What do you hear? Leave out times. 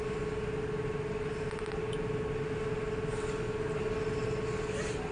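An engine running steadily: a constant hum over a low rumble.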